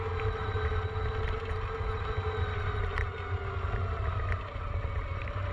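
Electric dirt bike's motor whining steadily while riding, its pitch sagging and rising again with speed, over a strong low rumble from wind and the rough trail, with a few sharp knocks from bumps.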